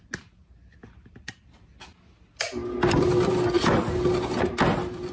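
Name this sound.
stamp mill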